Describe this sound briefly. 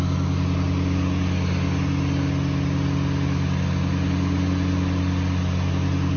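Twin piston engines and propellers of an Aero Commander L-26B in steady cruise, heard from inside the cockpit.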